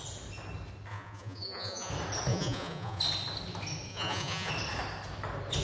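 Table tennis balls clicking off bats and the table: a handful of separate sharp, irregularly spaced knocks over a steady low hum.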